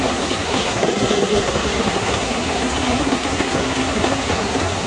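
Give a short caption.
Steady hiss and patter of falling water on wet pavement, with faint voices now and then.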